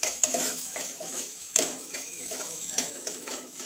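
A steel spoon stirring diced onions and potatoes in a nonstick pan: faint, irregular scrapes and taps of the spoon against the pan.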